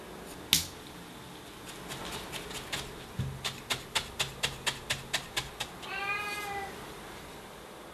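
A sharp click about half a second in, then a run of quick needle-felting stabs into wool, about four ticks a second for a couple of seconds, followed by a short cat meow.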